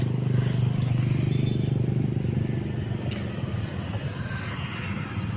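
Motorcycle engine running at idle with a steady even beat, settling a little quieter over the first few seconds.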